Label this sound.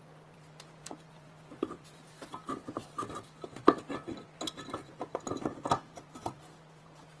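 electric motor parts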